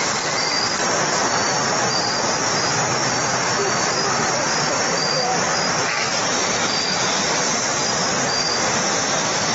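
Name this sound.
insects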